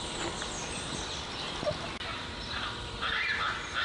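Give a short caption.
Scaled chachalaca giving its harsh, repeated 'ara-cuã' call in three bouts.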